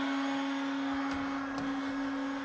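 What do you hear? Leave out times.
Makita router spindle on a CNC machine switched on at mid speed.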